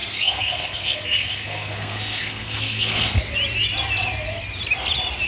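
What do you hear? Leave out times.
Several birds chirping and singing, with quick overlapping chirps and a series of lower repeated calls, and a low steady hum underneath.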